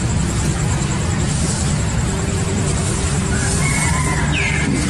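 Outdoor ambience with a steady high insect drone and a low hum throughout. A single falling bird-like chirp comes near the end, followed by one short thump.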